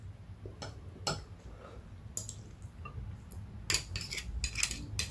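Eating utensil clicking against a dish of clams in their shells: a few faint, scattered clicks, then a quick run of sharper clinks about three and a half to five seconds in.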